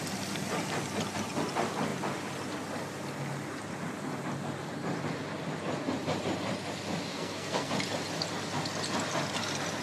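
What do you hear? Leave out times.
Extec C10 mobile jaw crusher at work crushing rubble: a steady diesel engine drone under an irregular clatter and knocking of broken concrete and stone.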